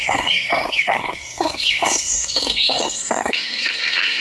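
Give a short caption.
Animal calls.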